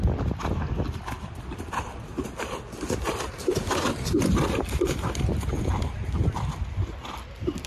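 Hoofbeats of a ridden dressage horse on sand arena footing, a steady rhythmic thudding that grows loudest about halfway through as the horse passes close by.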